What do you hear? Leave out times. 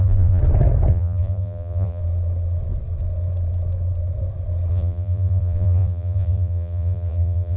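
Wind buffeting a bike-mounted action camera's microphone, with the rumble of tyres rolling on a tarmac road: a loud, steady low rumble.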